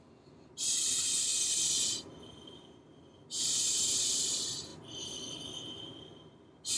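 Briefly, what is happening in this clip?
Breath blown hard through a plastic inflation nozzle into a Tiny Wubble Bubble Ball to inflate it.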